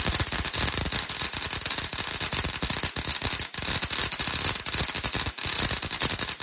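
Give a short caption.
Ground firework fountain spraying sparks: a loud continuous hiss packed with crackling.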